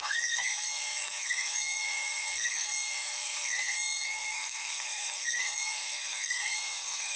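Castle pocket-screw machine switched on with a click and its motor spinning up, then running with a steady high whine that wavers slightly about once a second.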